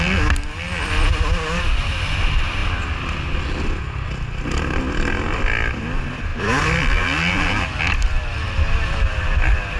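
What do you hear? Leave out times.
Yamaha YZ250 two-stroke motocross engine revving up and falling off again and again as it is ridden hard around a dirt track, with steady low wind rumble on the microphone and a few sharp knocks from the bumps.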